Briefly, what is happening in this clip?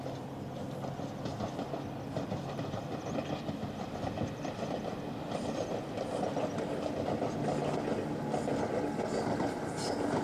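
Ohmi Railway two-car electric train, set 808F, passing at a distance.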